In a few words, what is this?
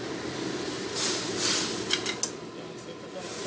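wok sizzling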